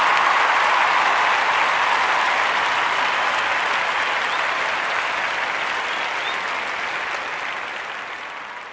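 Audience applause: dense, steady clapping from a crowd that fades out over the last few seconds.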